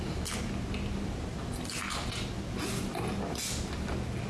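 Close-miked biting and chewing of a coated bread bun, with several sharp, crisp crackles from about half a second in to three and a half seconds in.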